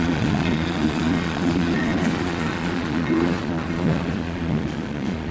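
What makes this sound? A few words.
freight train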